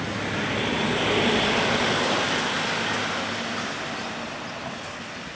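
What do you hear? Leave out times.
A motor vehicle passing by.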